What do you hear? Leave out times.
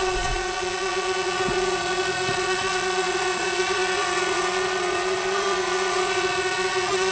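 Small quadcopter drone's propellers whining steadily.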